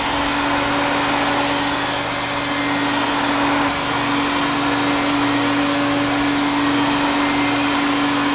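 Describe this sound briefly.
Vacuum cleaner running steadily: a constant motor hum over an even rush of air.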